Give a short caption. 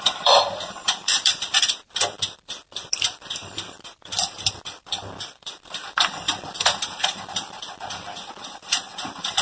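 Aluminium foil on a baking tray crinkling in irregular sharp clicks as marinated soya chaap and mushroom pieces are set down on it by hand.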